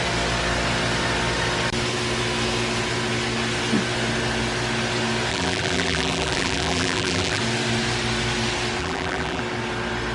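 Steady drone of a greenhouse ventilation fan: a low hum under an even rushing noise. A short faint squeak sounds about three and a half seconds in.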